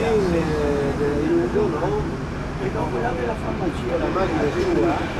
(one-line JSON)
{"title": "caffe, via di Romagna, Trieste, Italy - triestine dialect", "date": "2013-09-05 11:24:00", "description": "coffee bar close to the street, seniors talking triestino and enjoying ”nero”\nproject ”silent spaces”", "latitude": "45.66", "longitude": "13.78", "altitude": "13", "timezone": "Europe/Rome"}